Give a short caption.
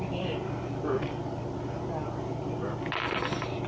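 Hard plastic action figures clicking and knocking against each other and a wooden tabletop as they are handled.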